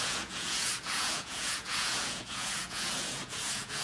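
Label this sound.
sanding pad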